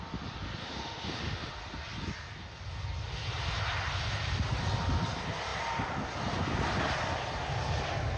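Airbus A220-300's Pratt & Whitney PW1500G geared turbofan engines at takeoff power during the takeoff roll, a steady jet rush with a faint whine. It grows louder from about three seconds in as the airliner comes closer.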